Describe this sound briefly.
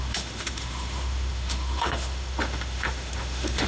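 Scattered metallic clicks, clinks and knocks of tools and loosened parts as a cast-aluminium intake piece is worked free and lifted out of a V8 engine.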